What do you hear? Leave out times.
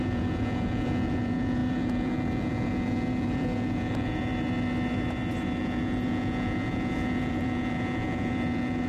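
Airbus A320's twin jet engines at takeoff thrust, heard from inside the passenger cabin over the wing, a steady loud drone with heavy low rumble through the takeoff roll, liftoff and initial climb.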